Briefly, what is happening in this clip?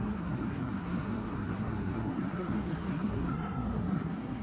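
Car driving along a road: a steady low engine hum and tyre rumble.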